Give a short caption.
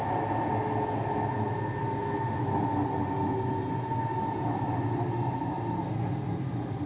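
Kawasaki C151 metro train running in a tunnel, heard from inside a motor car.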